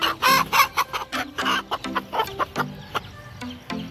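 Aseel chickens clucking in a fast run of short calls, loudest in the first two seconds and softer after, as a rooster seizes and mounts a hen.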